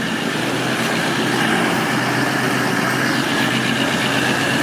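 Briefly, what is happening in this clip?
Toyota LandCruiser 76 Series diesel engine running steadily at low revs as the wagon moves off.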